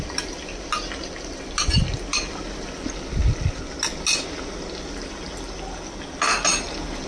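Steel spoon clinking and scraping against a glass bowl and a steel kadai as thick whisked yogurt is spooned onto minced mutton: about ten sharp clinks with a few soft thuds, the loudest pair about six and a half seconds in.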